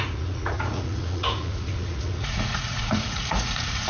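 Diced onions and green chili peppers being added to hot olive oil in a frying pan and stirred with a wooden spoon. A few sharp knocks come as the vegetables go off the cutting board into the pan, then from about halfway they sizzle steadily, with more knocks of the spoon against the pan.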